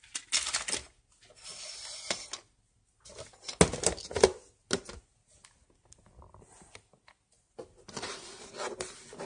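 Small plastic pill containers and a plastic pill cutter being handled, with clicking, rattling and rustling. Two sharp, loud snaps come about three and a half seconds in.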